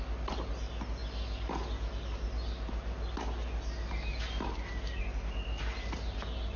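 Tennis ball struck back and forth by racket in a baseline rally on a clay court: a sharp pop about every second and a half, over a steady low hum.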